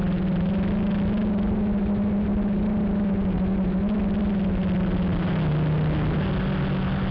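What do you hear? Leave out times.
Q450 quadcopter's electric motors and propellers humming steadily in flight, over a constant rush of air.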